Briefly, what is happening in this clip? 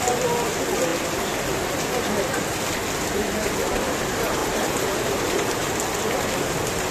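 Heavy downpour of rain beating on a paved street and pavement, a dense, steady hiss and patter.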